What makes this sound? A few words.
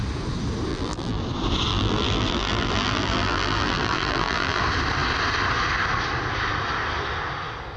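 jet engine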